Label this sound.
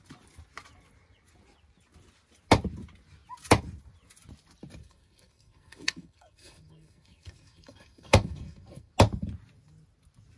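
knocks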